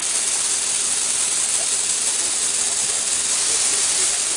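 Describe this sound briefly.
Lego Technic mechanism's electric motor and gear train running steadily as it turns and tilts the platform.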